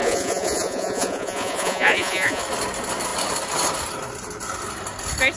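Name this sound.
wagon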